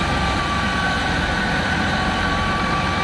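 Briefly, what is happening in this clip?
Wheat thresher running off the PTO shaft of a Fiat 480 tractor, its three-cylinder diesel engine under load. The machine makes a steady heavy rumble with a high mechanical whine, and the whine sags slightly in pitch a few times as bundles of wheat are fed into the drum.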